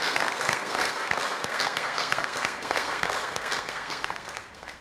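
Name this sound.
applause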